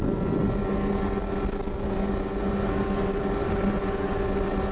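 Snowmobile engine and track running at a steady cruising speed, with an even hum and no change in pitch, heard from the machine's own mounted camera.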